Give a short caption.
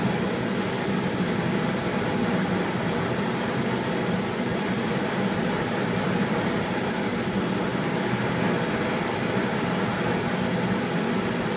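Fume extractor fan over a brazing hearth running steadily, together with the hiss of a gas brazing torch flame heating a ladle of pewter to melt it.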